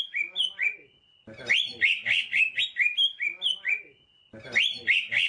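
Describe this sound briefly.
Male green leafbird (cucak ijo) singing.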